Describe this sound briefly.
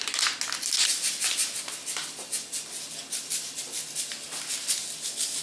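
A slime-powder sachet crinkling, torn open and shaken.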